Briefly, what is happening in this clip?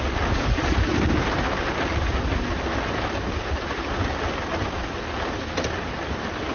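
Steady rain falling on grass and trees: an even hiss with a few faint drop ticks.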